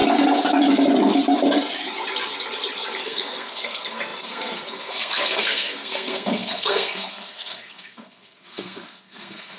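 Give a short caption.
Tap water running into a sink with splashing.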